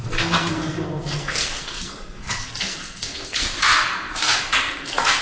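Water sloshing and splashing in a flooded mine passage as someone wades through it, a splash with each step roughly once a second.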